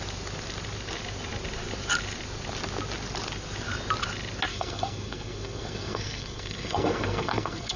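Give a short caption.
Soup simmering in a wok, bubbling with scattered small pops.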